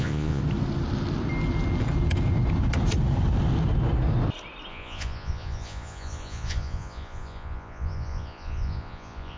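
Wind noise on the microphone over running water, with a splash at the very start as a small smallmouth bass is let go into the river beside the kayak, and a few sharp clicks a couple of seconds later. About halfway it cuts abruptly to quieter riverside ambience with birds singing.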